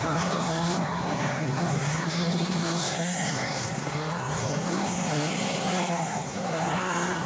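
Several radio-controlled buggies racing on a dirt track, their motors whining and rising and falling in pitch as they accelerate and slow for the corners. A steady low hum runs underneath.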